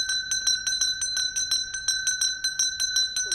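A metal ritual bell rung rapidly and without pause, about six strikes a second, over a steady high ringing tone.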